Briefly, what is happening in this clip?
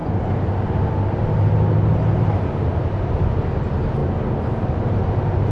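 Cabin noise of a 2004 Gillig Advantage transit bus under way.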